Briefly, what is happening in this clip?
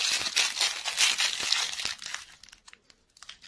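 Thin plastic candy wrapper being torn and peeled off a large ball lollipop, crackling and crinkling in two long stretches.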